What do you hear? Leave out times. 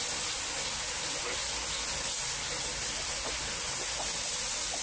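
Carrots and aromatics sizzling steadily in a hot wok over a gas flame.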